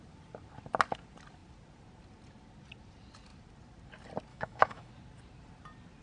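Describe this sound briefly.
Wet river stones knocking as they are stepped on and handled.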